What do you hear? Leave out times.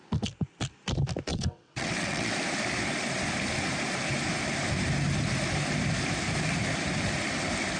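Shallow river water rushing over stones, a steady rushing noise.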